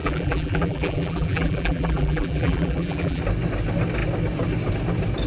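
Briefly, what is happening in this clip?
Small crawler excavator's diesel engine running steadily, heard from inside the cab, with rapid clicking and clatter over it as the machine travels with a loaded bucket.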